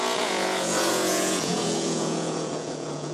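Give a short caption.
Racing motorcycles accelerating hard in a sprint, their engines revving up in pitch with brief breaks at the gear changes.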